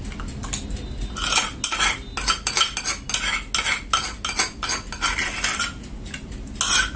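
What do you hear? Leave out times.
Metal spoon stirring in a metal pot of milk, clinking and scraping against the sides in quick runs with short pauses, as yogurt starter is mixed into the warm milk.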